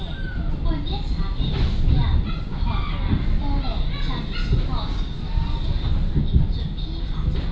Shalun Line, Tainan City - In the carriage
From Bao'an Station to Tainan Station